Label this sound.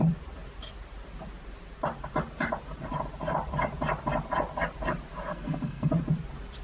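screwdriver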